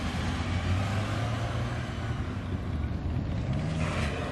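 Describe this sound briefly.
Cars accelerating past one after another.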